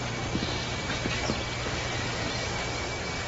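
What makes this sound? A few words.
sniff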